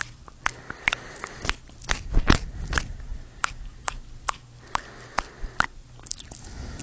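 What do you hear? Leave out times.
Wet kiss smacks made with the lips right against a recorder's microphone.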